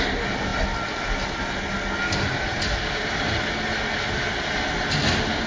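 Automated guided transport cart driving through a tunnel: a steady electric drive hum and rolling rumble, with a few light ticks.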